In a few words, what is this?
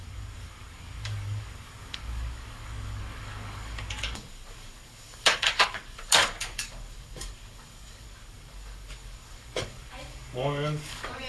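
bicycle repair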